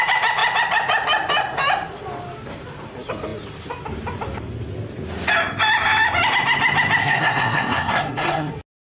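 Domestic roosters crowing: two long crows, each lasting about three seconds, one at the start and another about five and a half seconds in. The sound cuts off abruptly near the end.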